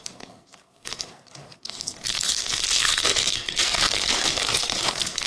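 Cards being handled quietly, then, about one and a half seconds in, the foil wrapper of a 2023 Select AFL Legacy trading-card pack torn open and crinkled for about three seconds. The crinkling stops abruptly near the end.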